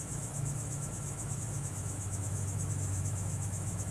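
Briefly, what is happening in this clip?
Steady, continuous high-pitched insect chorus.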